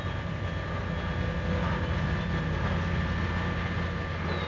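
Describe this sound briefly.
Electric RC airplane motors droning steadily overhead, a thin high whine over a low rumble.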